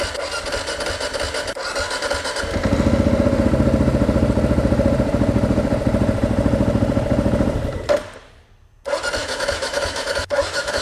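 Single-cylinder Kawasaki KLR engine running on butane fed into the carburetor through an IV line. About three seconds in it picks up and runs louder with an even, pulsing beat, then dies away about eight seconds in as the throttle is touched: the engine is starved of fuel.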